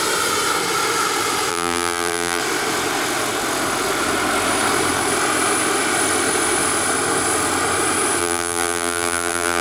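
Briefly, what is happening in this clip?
Turbine-powered large-scale RC model helicopter (Vario SA-315B Lama) in flight: a steady high turbine whine over the rotor sound, growing louder as it comes closer, with its tones sliding down and back up in pitch as it moves.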